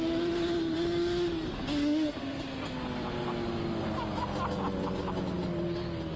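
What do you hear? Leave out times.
Yamaha Banshee ATV's two-stroke twin engine running under way on a dirt road, its note mostly steady.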